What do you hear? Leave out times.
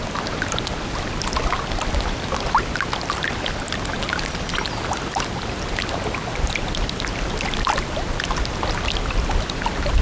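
Water lapping and splashing lightly against a cedar strip canoe's hull, with scattered light clicks and knocks.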